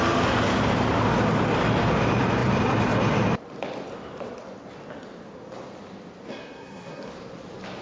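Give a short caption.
Loud, steady city street noise with passing traffic.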